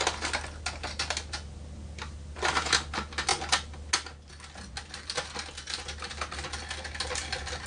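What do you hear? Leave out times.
Small screwdriver unscrewing the screws that hold a diecast toy car to its box base: a long run of small clicks and scrapes, with the cardboard box being handled.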